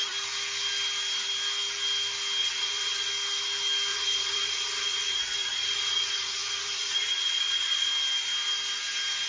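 Cordless drill running steadily with a buffing wheel pressed against a plastic gauge-cluster lens, polishing cutting compound into the oxidized plastic: a constant motor whine with a rubbing hiss, cutting off near the end.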